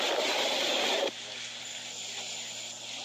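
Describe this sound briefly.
Loud, steady rush of wind and choppy canal water, with motorboats under way.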